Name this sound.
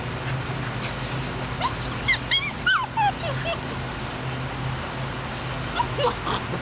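puppy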